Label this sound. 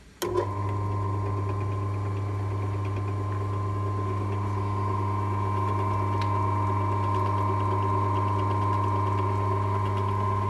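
drill press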